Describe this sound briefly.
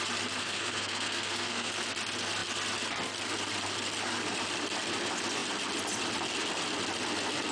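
RIDGID K-400 drum drain cleaning machine running, its electric motor turning the drum while the spinning spiral cable is power-fed through the AutoFeed head into a floor drain: a steady mechanical noise over a low hum.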